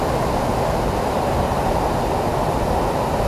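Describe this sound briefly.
Steady rushing of a waterfall cascading down a rock face into a plunge pool.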